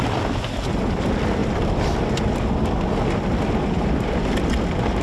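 Road noise inside a pickup truck's cab driving on a gravel road: a steady low rumble of tyres and engine, with a few faint ticks.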